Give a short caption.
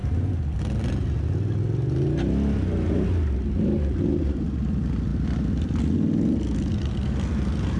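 ATV engine revving up and down repeatedly under throttle.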